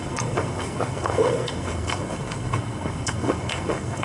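Mouth-close chewing and crunching of fuchka, crisp hollow puri shells filled with spiced water, and raw green chilies: an irregular run of sharp crackles from the shells breaking, with wet chewing between them.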